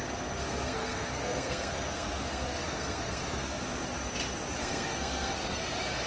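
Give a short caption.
Machinery of a rockwool sandwich panel production line running: a steady mechanical rumble with a few faint steady tones and an occasional faint tick.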